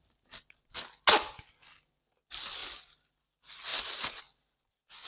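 Thin plastic bag crinkling and rustling in three short bursts as a ball of dough is wrapped in it, after a few light taps and one sharp click about a second in.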